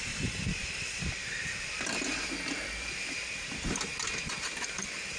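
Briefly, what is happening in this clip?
Hand work on a car's plastic air-filter housing and engine-bay fittings: dull knocks and rubbing.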